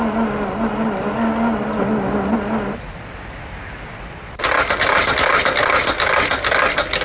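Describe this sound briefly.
Drive motor of a motorised trick suitcase running steadily, pulling it along on toothed-belt caterpillar tracks.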